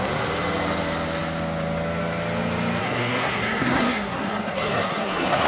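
Vintage largeframe Vespa scooters' two-stroke single-cylinder engines running hard in a race, their pitch rising and falling as they accelerate and pass. The sound swells briefly about three and a half seconds in.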